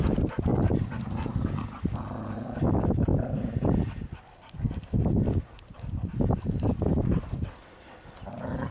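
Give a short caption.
Dogs playing at close range, with loud, irregular low rumbles and thumps through most of it.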